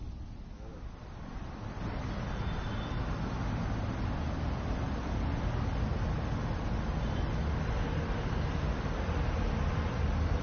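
Steady low outdoor rumble, growing fuller about two seconds in.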